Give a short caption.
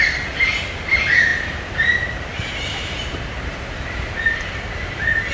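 Birds calling.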